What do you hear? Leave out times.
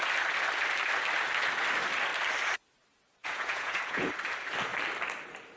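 Audience applauding, a dense patter of many hands clapping.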